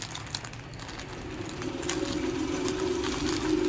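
Plastic courier bag and plastic-wrapped garments crinkling and tearing as they are handled and pulled open. A steady low hum comes in about one and a half seconds in and grows louder.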